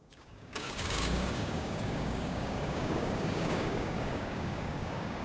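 Ocean surf breaking on a sandy beach, with wind: a steady rush of noise that comes in suddenly about half a second in.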